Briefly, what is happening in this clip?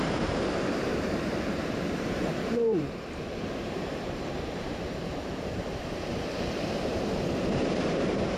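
Sea surf washing against a rocky shore, with wind on the microphone.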